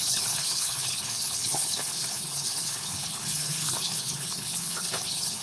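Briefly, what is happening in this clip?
Pieces of snakehead fish sizzling steadily as they fry in hot oil in a wok.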